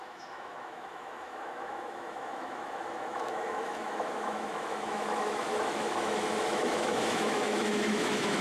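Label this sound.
diesel locomotive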